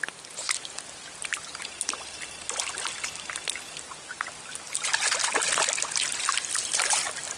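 Small waves lapping and splashing against the rocks at the water's edge, a faint irregular run of little splashes that gets busier for a couple of seconds just past the middle.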